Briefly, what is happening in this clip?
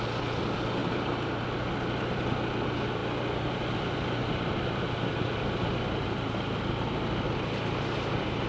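Honda ADV 160 scooter's single-cylinder engine running steadily while riding, a constant low hum mixed with road and wind noise.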